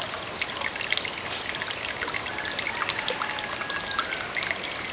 Green House Hostel, Puli Township - Early morning
Frog calls, Small ecological pool, Early morning, Chicken sounds
Zoom H2n MS+XY
Puli Township, Nantou County, Taiwan